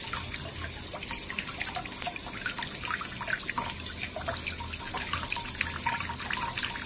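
Water trickling and dripping into a freshwater crayfish tank: a steady, dense patter of small drips, with a faint low hum underneath.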